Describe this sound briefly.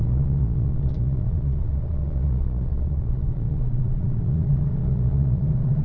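Nissan 300ZX Twin Turbo's 3.0-litre twin-turbo V6 heard from inside the cabin while driving, over steady road noise.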